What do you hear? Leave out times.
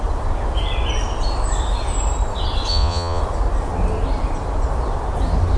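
Outdoor ambience: many birds calling and chirping on and off throughout, over a steady low rumble and hiss.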